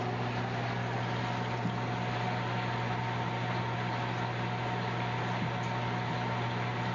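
Microwave oven running: a steady, loud hum over an even rushing noise, with a few faint clicks now and then.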